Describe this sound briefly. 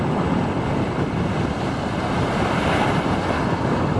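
Ocean surf breaking and washing up the beach, with wind buffeting the microphone.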